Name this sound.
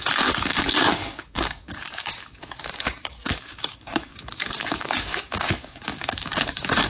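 foil wrapper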